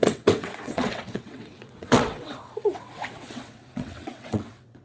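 Cardboard shipping box being opened by hand: packing tape ripping off and the flaps pulled up, a run of sharp tearing strokes and cardboard scraping and rustling, loudest about one and a half seconds in.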